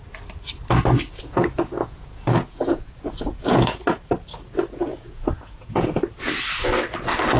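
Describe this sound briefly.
Handling noise from a hard plastic container lid being turned over and set down by hand: scattered clicks, taps and knocks.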